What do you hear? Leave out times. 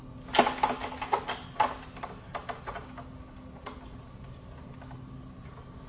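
Small metallic clicks and knocks of a nut being tightened on a wire tensioner's shaft to set its drag.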